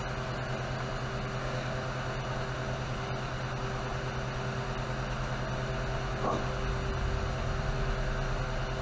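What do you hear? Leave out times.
Steady electric hum with a fan-like whir and a constant low drone from a running workshop machine.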